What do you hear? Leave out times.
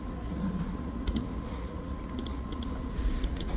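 Scattered clicks of a computer mouse and keyboard, about eight of them, most coming as quick close pairs, over a faint steady hum.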